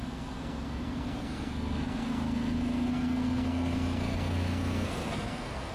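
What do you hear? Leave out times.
Heavy Mack diesel trucks' engines running as they pass through an intersection, a steady low drone over road traffic noise.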